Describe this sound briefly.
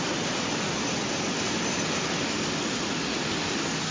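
Freight train of covered grain hopper wagons rolling past at close range, a loud steady rumble of wheels on rail.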